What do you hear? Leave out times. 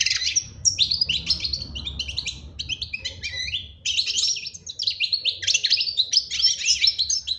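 European goldfinch singing.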